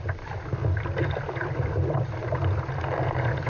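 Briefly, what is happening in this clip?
Surfski paddling through choppy sea: irregular splashing of waves against the hull and of paddle strokes, over a steady low wind rumble on the deck-mounted microphone.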